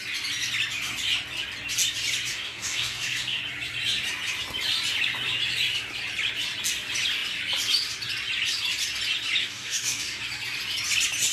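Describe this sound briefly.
Many small cage birds chirping and chattering together in a dense, continuous twitter, with a few sharp clicks mixed in.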